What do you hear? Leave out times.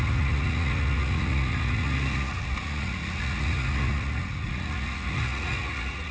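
Polaris Sportsman 850 ATV's twin-cylinder engine revving up and down again and again as it drives through shallow water, with water splashing against the quad.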